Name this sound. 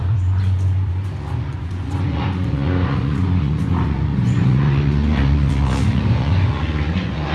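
motorcycle engine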